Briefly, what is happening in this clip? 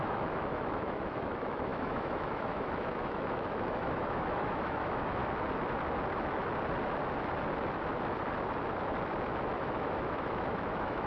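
Wind rushing over the onboard camera microphone of a Durafly Tundra RC plane in flight, loud and steady.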